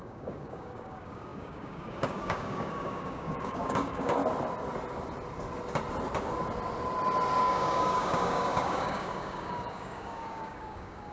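Electric multiple unit 36WE-008 pulling into the station past the platform. Its wheels click over the rail joints, and an electric whine falls slowly in pitch as it slows. It is loudest as the cars pass close, then eases.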